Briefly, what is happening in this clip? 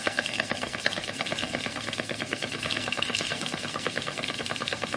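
Mamod SE1A toy steam engine running, its oscillating cylinder giving a rapid, even stream of chuffs too fast to count.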